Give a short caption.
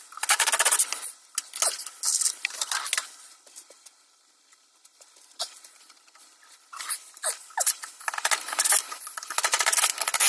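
Milwaukee cordless drill/driver running in several short bursts.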